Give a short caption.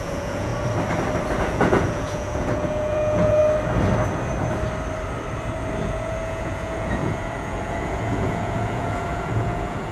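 Onboard running sound of a Keio 8000 series electric train with Hitachi SiC VVVF inverters: wheels rumbling on the rails under a faint traction-motor whine that slowly glides in pitch.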